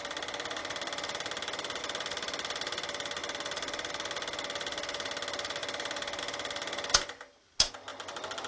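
Sankyo Dualux 1000 8 mm film projector running, its mechanism clattering in a fast, even rhythm over a steady motor whine. About six and a half seconds in it cuts out with a click and dies away, then starts again with a second click under a second later.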